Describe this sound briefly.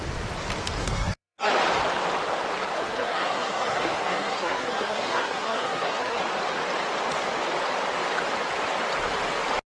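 Shallow creek rushing over rocks, a steady even hiss of flowing water.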